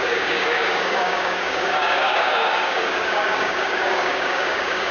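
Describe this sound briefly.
Forklift engine running steadily.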